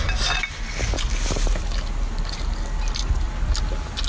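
Short wet smacks and slurps of someone sucking and chewing sauced seafood held in her fingers, several in a row, over a steady low rumble.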